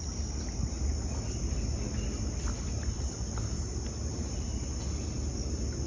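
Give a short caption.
Insects chirring in a steady, continuous high-pitched chorus, over a low rumble.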